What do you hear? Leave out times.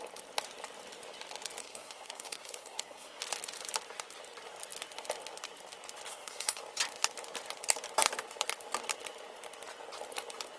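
Wood fire crackling under a barbecue grate.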